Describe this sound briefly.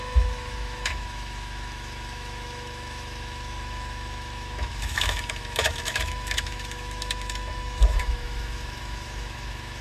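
Honda GX690 V-twin engine running steadily, driving a homemade hydraulic log splitter.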